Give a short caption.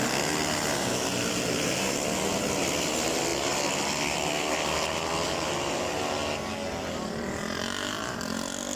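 A pack of supermoto motorcycles revving hard together at a race start and accelerating away. Many engines overlap, rising and falling in pitch, and the sound slowly fades as the bikes pull away down the track.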